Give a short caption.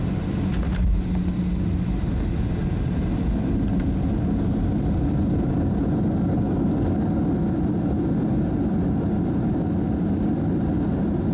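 Boeing 737-700 cabin noise on the landing roll, dominated by its CFM56 engines.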